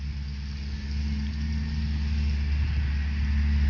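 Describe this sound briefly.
Engine of a cab-over light truck running as it drives along a field track, growing steadily louder as it approaches.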